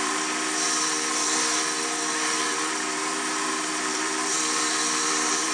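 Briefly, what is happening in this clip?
Belt grinder running steadily while a steel dagger blade is ground against its abrasive belt, throwing sparks.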